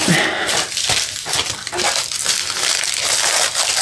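Crinkling and rustling of a rolled diamond-painting canvas being handled, as a run of irregular short crackles.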